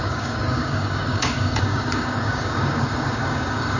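A metal spoon clicking lightly against a pan a few times near the middle, as crushed garlic paste goes into simmering soup, over a faint steady low hum.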